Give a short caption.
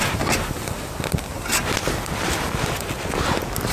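Wood fire crackling in a small hobo stove, with irregular sharp pops.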